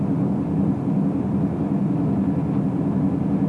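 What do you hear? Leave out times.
A patrol boat's engines running steadily while it is under way at sea: a constant low drone with the rush of wind and water over it.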